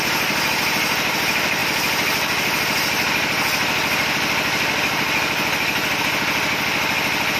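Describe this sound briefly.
Horizontal band sawmill running steadily without cutting.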